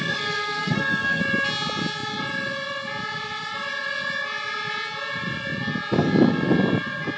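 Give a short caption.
German two-tone emergency siren on a passing ambulance.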